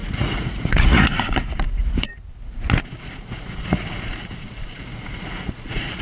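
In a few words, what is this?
water splash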